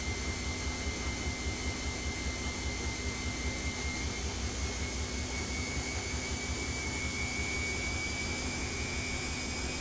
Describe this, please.
Washing Machine Rinse, Empty, Spin
Washing machine rinsing, emptying out and doing a spin cycle.
domestic-appliances, rinsing, spin, spin-cycle, washing, washing-machine, water